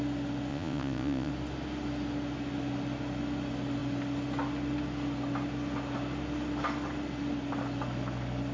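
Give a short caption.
Diesel engines of construction machinery running steadily, including a Hitachi mini excavator digging soil.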